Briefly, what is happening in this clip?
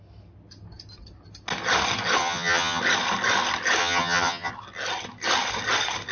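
A handheld whisk blender churning runny chocolate crepe batter in a ceramic bowl.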